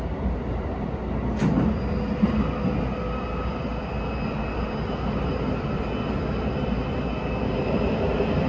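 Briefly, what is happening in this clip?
Keisei 3100-series electric train running, heard from the front cab.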